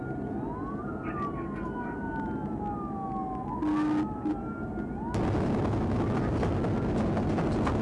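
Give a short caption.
Police car sirens wailing, two wails overlapping and rising and falling, over a cruiser's engine and road noise.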